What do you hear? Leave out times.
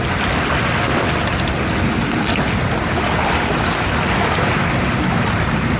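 Steady rushing ambience of a tidal shore, water and wind noise together, with a few faint ticks.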